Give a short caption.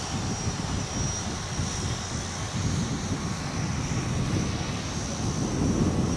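Electric motors and propellers of a radio-controlled tricopter in flight, a high steady whine.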